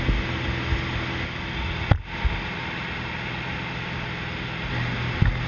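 Steady drone of a light aircraft's engine and propeller heard from inside the cabin, mixed with rushing wind, with a couple of brief knocks, about two seconds in and again near the end.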